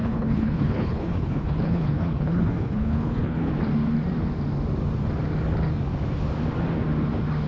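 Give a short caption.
Jet ski engine running at speed, a steady drone over water rushing past the hull.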